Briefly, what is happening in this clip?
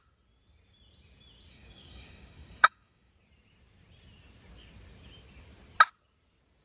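Turkey calling.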